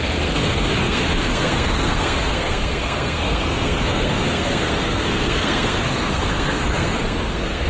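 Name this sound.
ocean waves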